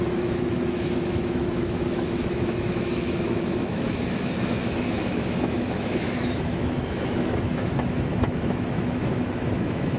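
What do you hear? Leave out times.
Diesel locomotive engine running.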